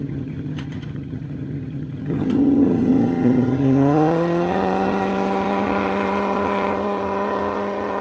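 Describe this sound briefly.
Polaris RZR Pro R's 2.0-litre four-cylinder engine through an MBRP Performance Series dual-tip exhaust. It idles steadily, takes four quick throttle blips.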